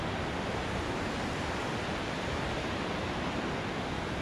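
Ocean surf breaking and washing on a sandy beach, a steady even rush with no single wave standing out.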